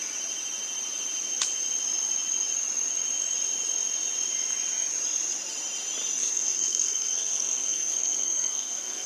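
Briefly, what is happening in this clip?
Steady high-pitched insect trilling.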